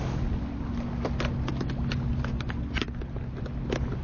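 Steady low hum of a boat's idling motor, with scattered sharp clicks and rattles from a clear plastic tackle box being handled.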